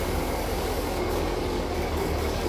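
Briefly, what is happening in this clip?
Hydraulic tracked excavator working mud: the diesel engine runs steadily under load with a constant hydraulic whine.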